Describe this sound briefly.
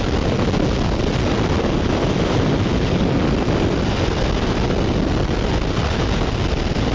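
Heavy wind rush buffeting the microphone of a Kawasaki Ninja 1000 motorcycle cruising steadily at highway speed, with engine and road noise mixed underneath. The sound holds even throughout.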